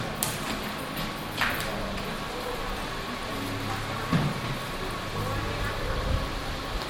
New Taipei City, Taiwan - in the station underground hall
Start walking from the square, To the station underground hall, Go to the MRT station